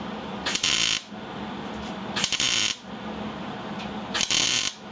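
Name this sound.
MIG welder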